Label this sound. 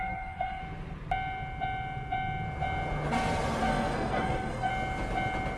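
train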